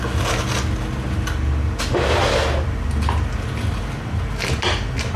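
Hands fitting velcro-backed diamond abrasive discs onto the stiff bristle brushes of an old floor polisher: soft rustling, a longer rustle about one and a half to two and a half seconds in, and one sharp click near the end.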